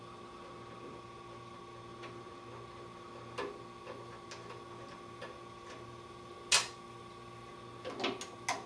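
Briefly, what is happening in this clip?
A ratchet wrench clicks while it loosens a carburetor fastener. A few scattered clicks come first.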